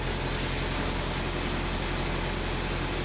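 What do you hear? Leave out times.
Boat's inboard engine running steadily, heard from inside the cabin as a constant low hum.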